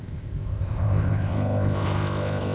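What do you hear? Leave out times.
North American T-28 Trojan's Wright R-1820 nine-cylinder radial engine running steadily as the aircraft taxis.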